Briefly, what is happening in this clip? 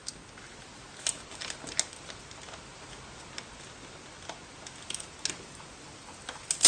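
Clear plastic packaging bag crinkling in irregular bursts as it is opened and handled, with a few sharp small clicks and rustles as a steel wire tether is unwrapped.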